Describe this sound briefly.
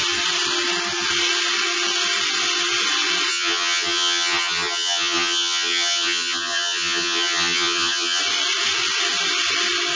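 A steady mechanical whir, an even hiss with a constant low hum underneath, unchanging in level.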